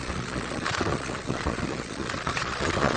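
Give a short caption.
Wind buffeting the microphone on a moving motorbike, over the bike's running and road noise.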